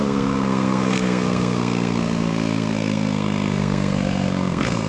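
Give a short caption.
Dirt bike engine running hard.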